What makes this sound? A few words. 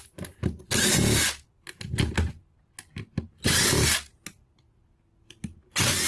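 power drill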